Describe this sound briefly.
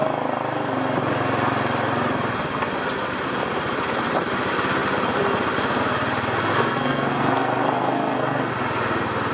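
Small motorcycle engine running steadily while ridden down a street, its pitch shifting slowly with speed, over a rushing noise of wind and traffic.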